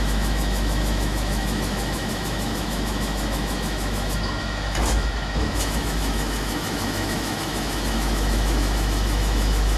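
Multi-spindle automatic copper-cup polishing machine running: a steady low electric-motor hum with a thin constant whine over it. Two short knocks come around the middle.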